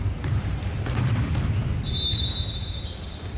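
A basketball being dribbled on a hardwood gym floor, with one loud thump about a second in. Short high squeaks from sneakers on the floor come in the second half.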